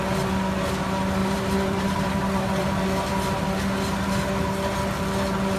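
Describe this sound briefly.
New Holland FX48 forage harvester running steadily as it chops standing maize and blows silage into a trolley, a constant-pitch machine hum with the Ford 4000 tractor pulling the trolley alongside.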